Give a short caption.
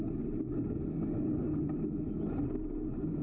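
Ultra4 off-road race car's engine running loud and steady while the car is under way, heard close up from a camera mounted on the car.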